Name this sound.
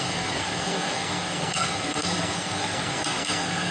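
spoon and bowl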